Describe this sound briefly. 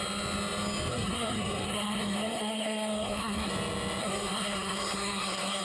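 DJI Phantom quadcopter's motors and propellers whining steadily, recorded close up by the camera mounted on the drone.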